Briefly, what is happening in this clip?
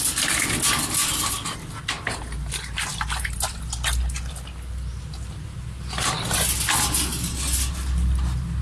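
Doberman lapping water from a steel bowl in two wet, clicky bouts.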